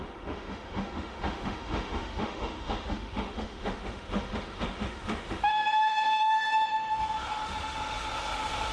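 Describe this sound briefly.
BR Standard Class 5 4-6-0 No. 73129, with Caprotti valve gear, approaching under steam with a loud, crisp exhaust bark in rapid, even beats.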